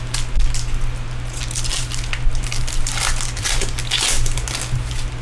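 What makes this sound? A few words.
foil wrapper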